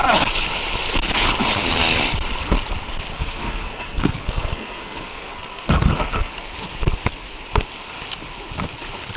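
River rapids rushing and splashing over a camera riding at the water's surface, with the loudest wash in the first two seconds. Sharp slaps of water hit the microphone about four, six, seven and eight seconds in.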